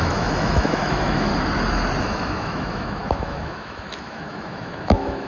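Low rumble of distant road traffic that fades away about three and a half seconds in. A small sharp click comes a little past halfway, and a louder sharp click with a brief ring follows near the end.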